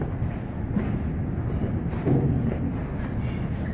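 A few irregular footsteps over a steady low rumble of background noise.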